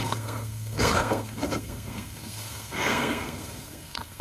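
A man breathing into a close microphone: a sharp, loud breath about a second in, a softer breath near three seconds, and a small mouth click shortly before the end, over a low steady hum.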